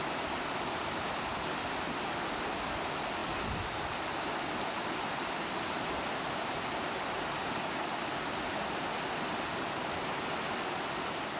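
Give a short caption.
Loud, steady rush of falling water, as from a waterfall or cascading mountain stream.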